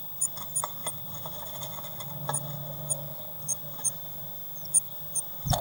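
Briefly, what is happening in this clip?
A blue tit moving about inside a wooden nest box.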